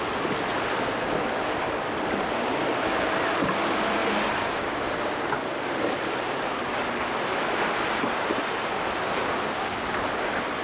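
Steady rush of breaking waves in a rough inlet, with wind on the microphone and a single outboard motor running under it.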